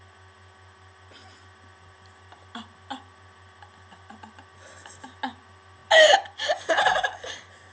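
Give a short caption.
Two girls laughing.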